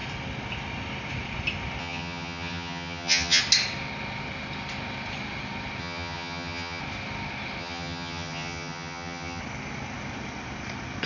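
Three quick metallic clanks of metal striking the steel palisade fence as it is being fitted, over a steady background hum.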